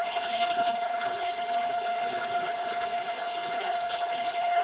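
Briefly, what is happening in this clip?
DIY micro lathe, its spindle a CNC rotational axis, running with a steady whine while a 5 mm drill in the tailstock feeds into a spinning aluminium rod, dry with no coolant, to make a through hole. Faint cutting sounds come and go over the whine.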